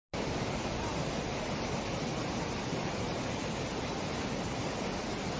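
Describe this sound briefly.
Mountain stream rushing over rocks in white-water rapids.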